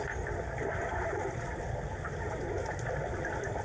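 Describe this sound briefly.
Swimming-pool ambience heard underwater by a submerged camera.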